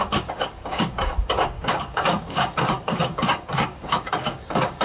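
A large hand knob being screwed into the side bearing of a Celestron StarSense Explorer 10-inch Dobsonian, giving a quick, irregular run of small clicks, about four or five a second, as it is turned.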